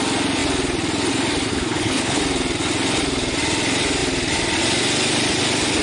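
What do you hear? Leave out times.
Riding lawn tractor's small gasoline engine, which the owner thinks is a Tecumseh, running steadily while the tractor is driven, its note wavering slightly.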